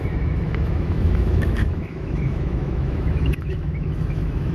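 Outdoor street noise: a steady low rumble of road traffic, with a few faint clicks.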